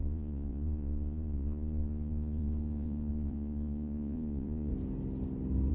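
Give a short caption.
Vehicle engine and drivetrain running over a dirt track, picked up by a hood-mounted camera.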